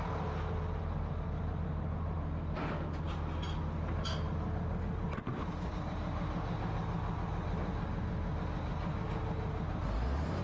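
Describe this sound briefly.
Crawler bulldozer's diesel engine running hard, heard from inside its open mesh-caged operator's station, its pitch dipping and rising several times as the load changes.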